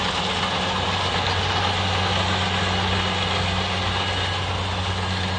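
Kubota rice combine harvester at work: its diesel engine runs steadily under load beneath the even rush of the cutting and threshing machinery as it harvests rice.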